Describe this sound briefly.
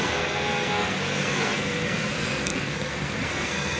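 Heavy diesel engine of an earthmoving machine running steadily.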